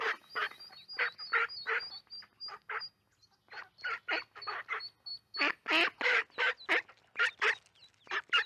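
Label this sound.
duck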